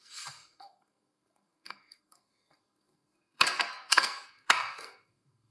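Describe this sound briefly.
Sharp plastic clicks and snaps as the point-adjustment knob is pressed onto the front dial of a National KP-150S electric pencil sharpener.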